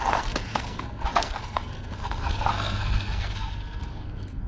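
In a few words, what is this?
RC car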